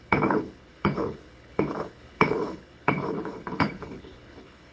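Stone pestle scraped around a volcanic-stone molcajete in about six rhythmic strokes, roughly one every two-thirds of a second, stone grating on stone through a little water as ground spices are gathered up. The strokes stop about four seconds in.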